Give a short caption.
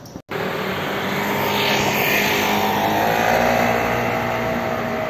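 A motor vehicle passing by.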